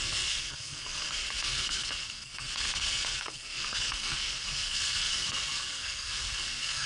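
Skis hissing and scraping over snow during downhill turns, the hiss swelling and easing with each turn, with scattered sharp clicks and a low rumble of wind on the microphone.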